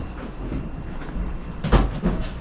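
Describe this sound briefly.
Scattered knocks and bumps over a steady low hum.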